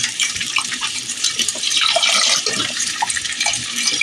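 Vegetable broth pouring from a carton into a stainless steel pot of sautéed vegetables, splashing over a fine crackling. The pour is loudest about two seconds in.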